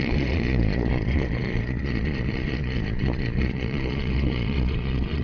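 A fishing boat's motor running steadily, with wind buffeting the microphone.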